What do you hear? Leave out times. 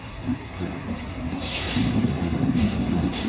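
Diesel locomotive hauling freight wagons slowly past.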